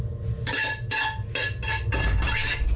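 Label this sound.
pot scraping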